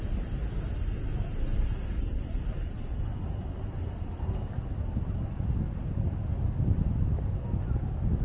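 A chorus of cicadas giving a steady, high, buzzing hiss, over a low, uneven rumble.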